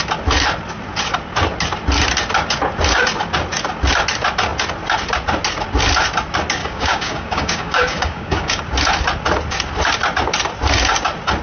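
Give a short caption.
A single-cylinder Bajaj motorcycle being kick-started again and again without catching: a dull thump with each kick and a clatter of clicks from the kick lever and engine between them. The engine will not fire after standing unused for days, even with its spark plug cleaned.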